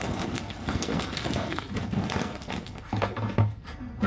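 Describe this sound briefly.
Wet, irregular clicking and slapping from a heap of freshly caught pearl spot and mullet on a wet floor as it is worked through with plastic basins.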